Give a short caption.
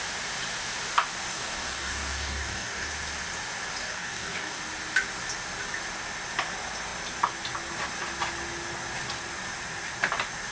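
Steady hiss and sizzle of a red-wine bordelaise sauce reducing in a pan on a gas hob as beef stock is poured in, with scattered sharp clinks of utensils and containers.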